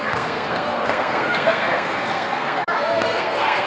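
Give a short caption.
Sound of a basketball game in play: many voices from players and spectators talking and shouting over one another, and a basketball bouncing on the court.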